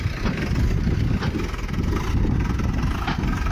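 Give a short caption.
Standard DI 450 tractor's diesel engine running steadily under load while the tractor is stuck, its rear wheels churning in deep mud.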